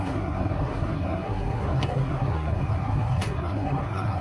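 Steady low drone of an airliner's cabin in flight, with a few faint clicks.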